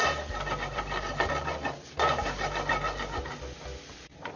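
Chopped napa cabbage searing in a dry frying pan, scraping and sizzling as it is tossed and stirred, with louder surges just after the start and again about two seconds in.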